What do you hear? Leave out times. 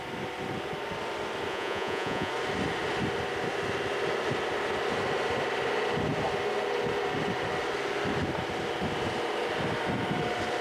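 Wind buffeting the camcorder microphone in irregular rumbles over the steady drone of the parasail tow boat's engine.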